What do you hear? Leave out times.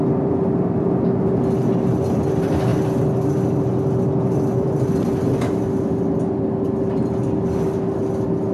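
Kintetsu route bus running through city streets, heard from inside the cabin at the front: engine and road noise with a steady whine throughout.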